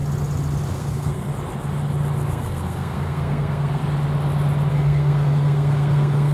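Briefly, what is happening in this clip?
AŽD 71 level-crossing signal active, its classic electric bell ringing rapidly and continuously. Under it runs a steady low engine hum that grows gradually louder.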